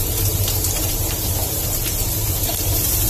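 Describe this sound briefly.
Dosa batter and ghee sizzling on a hot tawa: a steady faint hiss with occasional small pops and crackles, over a steady low hum.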